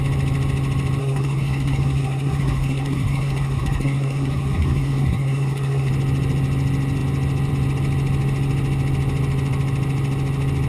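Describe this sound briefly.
Robinson R44 helicopter in forward flight, heard from inside the cabin: its six-cylinder Lycoming piston engine and rotors make a steady, unchanging drone with a strong low hum.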